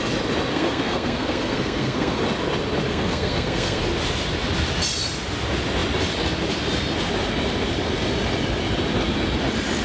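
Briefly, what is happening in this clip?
Loaded freight cars of a passing train rolling by at close range: steady wheel-on-rail noise from tank cars, covered hoppers and boxcars.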